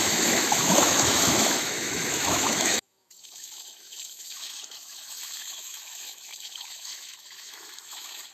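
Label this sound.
lake waves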